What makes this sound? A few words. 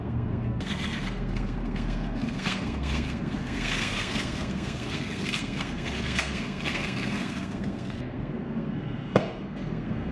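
plastic wrapper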